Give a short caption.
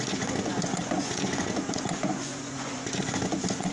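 A wire seal-inserting machine running as it threads Weather Pack terminal seals onto wire ends.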